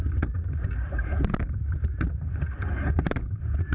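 Wind buffeting the microphone at the bow of a rowing eight under way, over the hiss of water rushing along the hull. Sharp knocks from the boat recur about every two seconds, in time with the crew's rowing stroke.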